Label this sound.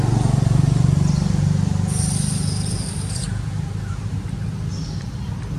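engine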